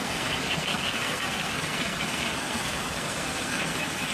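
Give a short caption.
Rural field ambience: a high, rapid chirring chorus of small calling animals that comes and goes in stretches, over a low, steady rumble.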